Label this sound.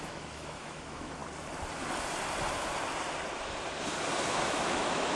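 ocean waves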